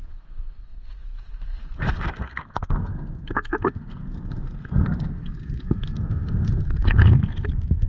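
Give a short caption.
Underwater sound while freediving: gurgling water and bubbles with a low rumble and many scattered sharp clicks and knocks.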